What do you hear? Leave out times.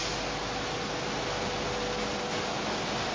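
Roller flour milling plant running: a loud, steady rushing noise of air and machinery with a faint steady hum underneath.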